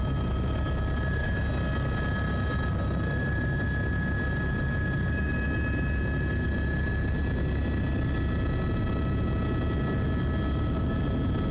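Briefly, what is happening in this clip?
Helicopter turbine and rotor running steadily on the ground, heard from inside the cabin, with a continuous high turbine whine over the rotor noise.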